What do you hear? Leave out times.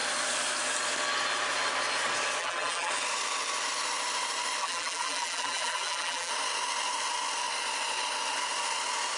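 Lathe running, spinning a polyurethane skateboard wheel while a coarse hand rasp is pressed against it, shaving the wheel down to remove flat spots and coning: a steady scraping hiss over a low motor hum.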